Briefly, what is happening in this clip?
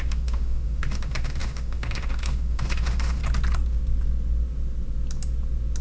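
Typing on a computer keyboard.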